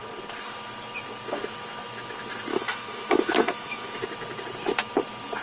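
A few faint, brief scratches and taps of a slim hand tool on a hard, dried paper-clay figure as a mouth is marked out on it, loudest in a short cluster about three seconds in.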